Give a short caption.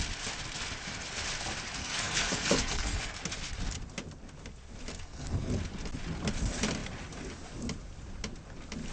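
Loud, uneven rush of wind on a deck-mounted microphone mixed with water rushing and splashing along the hull of a Flying Dutchman dinghy under sail.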